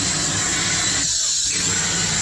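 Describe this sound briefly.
Handheld gas flamethrower burning with a loud, steady rushing hiss as it sears chunks of tuna on a grill.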